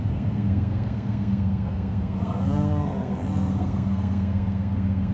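A motor vehicle's engine running steadily close by, a low hum. About two and a half seconds in, a brief wavering voice-like sound rises and falls over it.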